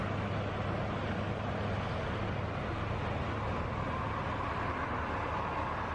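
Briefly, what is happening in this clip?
Boeing 737-800's two CFM56 turbofan engines at takeoff thrust, a loud, steady noise as the jet rolls down the runway and lifts off.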